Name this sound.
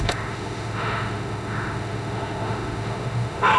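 keyboard typing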